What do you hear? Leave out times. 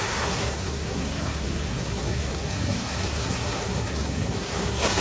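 Fire hose stream spraying water into a cut-open hole in a garbage truck's body, a steady rushing hiss over a continuous low engine rumble.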